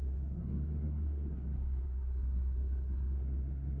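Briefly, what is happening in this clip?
Rally car engine idling, heard from inside the cabin.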